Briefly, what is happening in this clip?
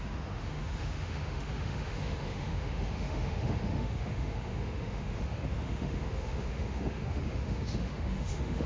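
Steady low rumble of road and engine noise inside a moving car's cabin, heard while driving at speed on an open road.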